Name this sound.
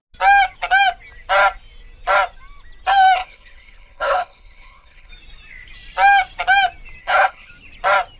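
bear, goose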